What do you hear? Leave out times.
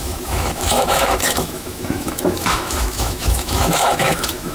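Chef's knife slicing through a smoked tri-tip on a wooden cutting board: a series of faint, irregular slicing strokes, each a short scrape of the blade through the meat and its crusted bark.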